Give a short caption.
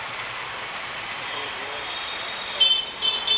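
Busy street traffic with repeated vehicle horn honks over a steady traffic hum.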